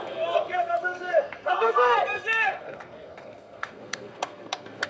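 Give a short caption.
Paintball markers firing.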